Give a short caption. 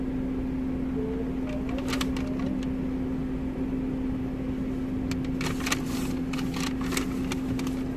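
Steady hum of a parked car's engine idling, heard from inside the cabin.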